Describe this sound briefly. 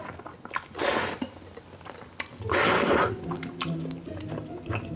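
Close-up mouth sounds of eating a toasted bread and Spam piece with stretchy melted mozzarella: biting and chewing.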